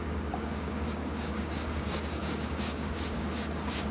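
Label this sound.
knife scraping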